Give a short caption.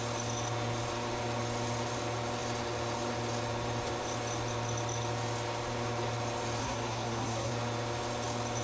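Steady whirring hum of electric fans and small motors from a Harman pellet stove and an electric heater running together off a battery power station near its maximum load.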